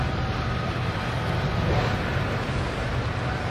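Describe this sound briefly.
Double-stack container freight train rolling steadily across a steel girder bridge: a constant low rumble of wheels on rail, with faint thin squeals above it.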